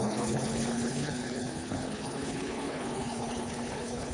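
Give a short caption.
Car engines heard from inside a moving car during a highway roll race: a steady cruising drone.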